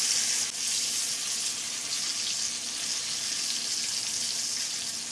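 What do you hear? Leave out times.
Masala-coated fish pieces frying in hot oil in a kadai: a loud sizzle that starts suddenly as the pieces go into the oil.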